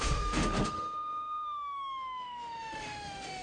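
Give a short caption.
Police car siren in a slow wail: each cycle rises quickly, holds high.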